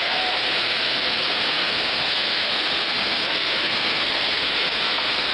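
Hail mixed with rain falling hard on pavement and a parked vehicle, a dense, steady hiss.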